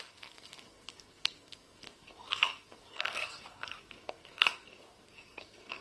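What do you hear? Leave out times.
Close-miked eating of crusty baguette with soft cheese: irregular crisp crunches of the crust and wet chewing.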